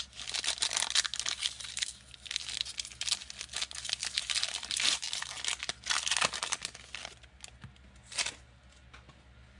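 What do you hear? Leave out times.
Foil trading-card pack wrappers being torn open and crinkled in spells, with small sharp clicks as the cards are handled. A steady low hum runs underneath.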